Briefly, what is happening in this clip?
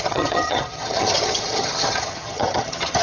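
Dry toasted bread pieces scraped with a fork off a metal baking sheet and tumbling into a glass bowl: a crackly rustle with many small clicks and taps of the fork and crumbs on metal and glass.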